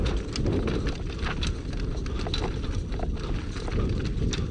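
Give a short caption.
Scott Gambler downhill mountain bike ridden fast over roots and stones: tyres rumbling on the dirt, with the bike rattling and clattering and sharp knocks from impacts, many times over a steady low rumble.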